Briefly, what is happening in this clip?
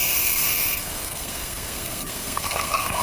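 A scuba diver breathing through a regulator underwater, faint.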